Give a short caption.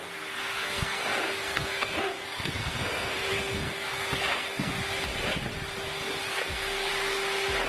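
Numatic Henry Wash vacuum cleaner running steadily, a constant motor whine over a rushing hiss of air. Its brush floor tool knocks and scrapes now and then on concrete paving.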